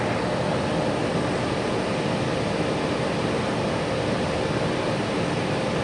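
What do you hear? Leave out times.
Gillig BRT clean-diesel transit bus heard from inside the passenger cabin: a steady drone of the diesel engine and road noise, with a few faint steady whining tones over it.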